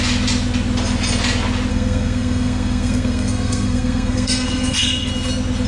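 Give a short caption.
Forklift engine idling steadily, with scattered clinks and clanks of chain and tools as the lift chain is rigged to the tractor engine.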